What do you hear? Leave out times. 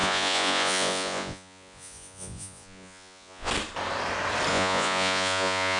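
Delivery van's rear cargo door being opened and a plastic crate handled: a rustling burst.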